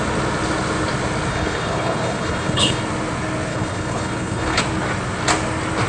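Compact crawler excavator's diesel engine running steadily under hydraulic load as the boom lifts a bucket of mud. A short ringing metallic clink comes about halfway through, and two sharp clicks near the end.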